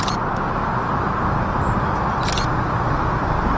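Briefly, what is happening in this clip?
Class 201 'Thumper' Hastings diesel-electric multiple unit approaching, its English Electric diesel engine and the train's movement heard as a steady rumbling noise.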